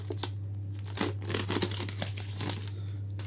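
Clear plastic film wrapping being peeled off a tablet, crinkling and tearing in irregular crackles that thin out in the last second.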